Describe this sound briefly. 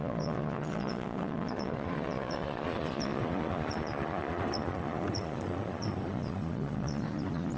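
A steady, low engine drone that slowly eases off.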